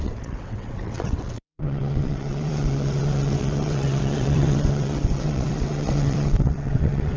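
Outboard motor running steadily as the boat moves at speed, with wind buffeting the microphone. The sound cuts out briefly about one and a half seconds in, then the engine's steady hum carries on.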